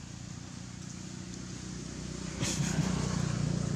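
Low hum of a motor vehicle engine, growing steadily louder as it draws closer, with a brief burst of crackling and knocks about two and a half seconds in.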